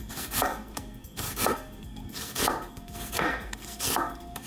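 Chef's knife slicing a red onion into thin slivers on a wooden cutting board: an even series of cuts, about one a second, each a short swish through the onion ending in a tap of the blade on the board.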